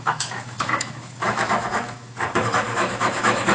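A wooden kebab stick is being filed on a flat metal file to shape its tip into a small screwdriver blade. It makes a dry scratching rasp: a few short strokes at first, then longer runs of back-and-forth strokes from about one and a half seconds in. The sound cuts off suddenly at the end.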